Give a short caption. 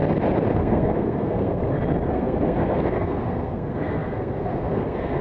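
Steady rushing wind noise over a helmet-mounted action camera's microphone on a road bike moving at about 22 mph, swelling and easing slightly.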